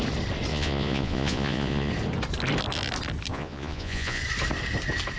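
Wind buffeting the microphone on an open boat at sea: a loud, steady rumble. Scattered sharp clicks run through it, and a steady high whine joins about three and a half seconds in.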